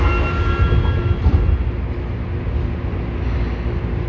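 Tokyo Metro Namboku Line subway car doors sliding shut. The train's steady rumble and low hum follow as it starts to pull out of the station.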